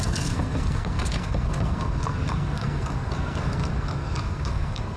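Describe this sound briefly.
A freshly landed jack being handled on a bass boat's deck.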